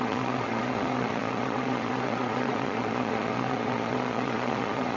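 Steady low electrical hum with an even hiss, with no other sound standing out.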